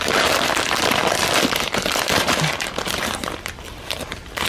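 Clear plastic bag crinkling as hands pull at it to open it, with one sharp snap a little past halfway.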